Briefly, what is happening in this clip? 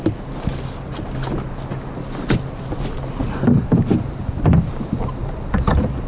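Sea water slapping against a plastic sit-on-top kayak hull, with irregular knocks and splashes from the paddle and from moving about on the boat.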